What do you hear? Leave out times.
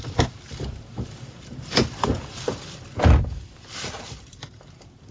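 Clicks, knocks and rattles of rummaging through a car's interior compartments for coins.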